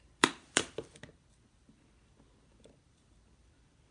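Cinnamon spice jar handled over a glass mixing bowl: two sharp knocks about a third of a second apart, half a second in, then a few faint ticks and low room tone.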